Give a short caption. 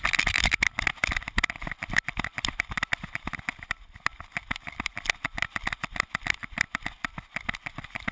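Rough, rumbling handling noise from a GoPro camera strapped to a moving Border Terrier: the housing jolting and rubbing with the dog's movement, with wind on the microphone.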